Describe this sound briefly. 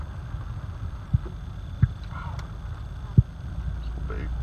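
Low, steady rumble of a car moving slowly, heard from inside the cabin.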